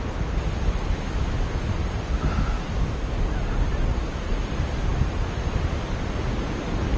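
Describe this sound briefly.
Steady wind rushing over the microphone of a camera worn by a paraglider pilot in flight.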